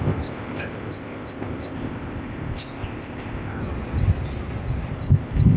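A bird calling a run of short, high, falling notes, about three a second; the run stops about two seconds in and starts again about four seconds in. A few low thumps come near the end.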